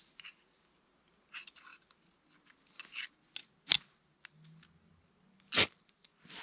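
Fire steel (ferro rod) scraped with a striker over a Trangia spirit burner to light the fuel. There are a few short, sharp scrapes, the loudest about three and a half and five and a half seconds in.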